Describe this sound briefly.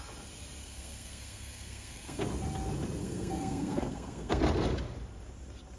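Station platform sounds around a Kintetsu commuter train standing with its doors open for boarding.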